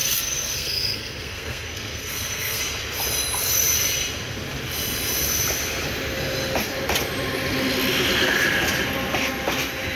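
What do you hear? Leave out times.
Train of passenger coaches rolling past close by, the wheels clicking over rail joints and points with some wheel squeal over a steady rumble.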